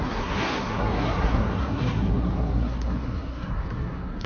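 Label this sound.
paraglider wing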